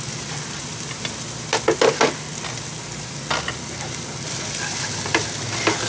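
Eggplant and corned beef frying with a steady, quiet sizzle in a white-coated frying pan, broken by sharp clicks of wooden utensils on the pan: a quick cluster a little past a second in, then single clicks now and then as the food is stirred.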